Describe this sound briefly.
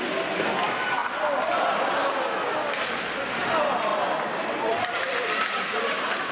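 Ice hockey game in a small arena: crowd and bench voices chattering, with sharp clacks of sticks and puck.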